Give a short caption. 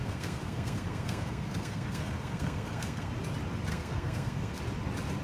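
19th-century line-shaft-driven wool carding machine running: a steady, loud rumble of rollers, gears and belts with a dense, irregular clatter of clicks.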